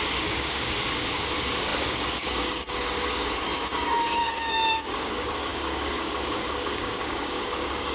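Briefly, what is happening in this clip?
Class 150 Sprinter diesel multiple unit braking into the platform.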